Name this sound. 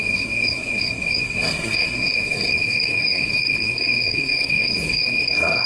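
cricket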